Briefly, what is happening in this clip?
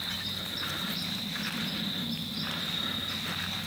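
Steady high chirring of insects, with faint scattered steps on grass and gravel.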